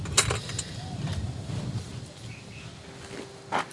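Low rumble and a few sharp clicks inside a car, as someone moves in the driver's seat; the rumble dies away after about two and a half seconds.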